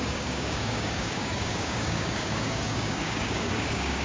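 Steady rush of falling water from a small waterfall on a hill stream: an even hiss with no breaks.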